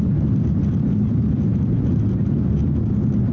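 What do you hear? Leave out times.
Cabin noise of an Airbus A330-300 with Rolls-Royce Trent 700 engines climbing after takeoff: a steady low rumble of engines and airflow, unchanging throughout.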